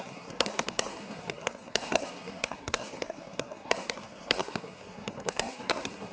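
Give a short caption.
A 100-shot consumer fireworks cake firing shot after shot, each shot a sharp report, with a steady crackling hiss of bursting stars in between.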